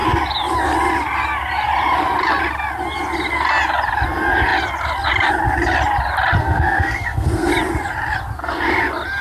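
A flock of common cranes calling, many faint overlapping trumpeting calls at once, with wind rumbling on the microphone.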